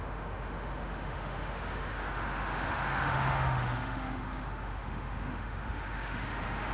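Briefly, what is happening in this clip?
Roadside traffic: a steady low rumble.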